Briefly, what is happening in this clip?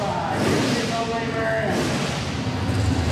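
Mini rod pulling tractors' engines on a sled pull.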